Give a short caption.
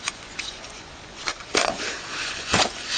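Makeup palettes being handled and shifted in a drawer: scattered sharp clicks and knocks.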